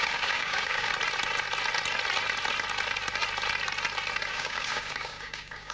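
Theatre audience applauding, a dense patter of clapping that dies away about five and a half seconds in.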